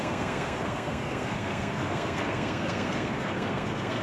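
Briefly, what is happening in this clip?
Freight boxcars of a metre-gauge train rolling past: a steady rumble of steel wheels on the rails, with occasional clicks as the wheels cross rail joints.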